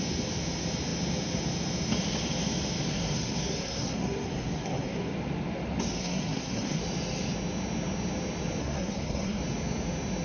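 Iveco Crossway POP bus's diesel engine idling, heard from inside the passenger cabin as a steady low rumble. A thin high whine cuts in and out twice over it.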